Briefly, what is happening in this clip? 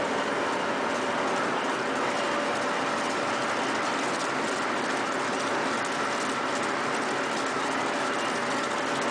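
A 4-colour rotogravure printing press running, its rollers carrying printed plastic film. It makes a steady, even machine noise with a constant mid-pitched whine.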